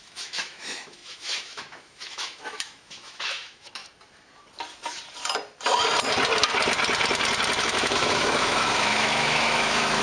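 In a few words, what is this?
small engine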